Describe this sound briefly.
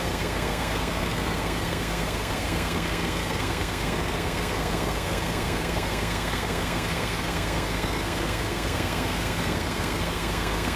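John Deere tractor's diesel engine running steadily as the tractor drives along, heard close up from beside the front axle with a constant rumble.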